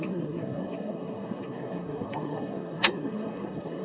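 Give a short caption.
Steady road and tyre noise heard inside a moving car's cabin at expressway speed.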